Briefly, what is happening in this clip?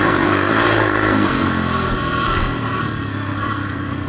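A 140cc single-cylinder four-stroke pit bike engine, heard close up from a camera on the bike, revving up hard and dropping back again and again in several long surges as the bike accelerates and slows around a dirt track.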